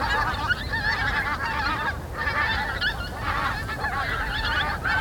Soundscapes > Nature
Pink Footed Geese over head
Pink footed geese at dusk roosting at Aberlady Bay. End of Storm Amy. Line Audio CM4s, ORTF.
beach, birds, field-recording, geese, nature, wind